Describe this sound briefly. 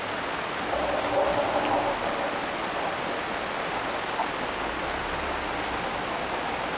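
Steady hiss from the recording microphone.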